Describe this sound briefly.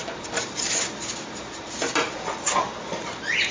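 Light clicks, taps and rustling as thin laser-cut wooden fuselage parts are handled and pressed together on a paper-covered table.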